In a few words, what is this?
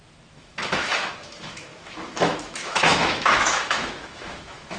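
door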